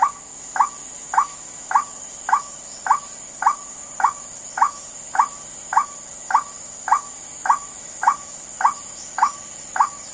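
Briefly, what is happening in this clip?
Lure recording of a white-breasted waterhen (wak-wak) call played on a loop.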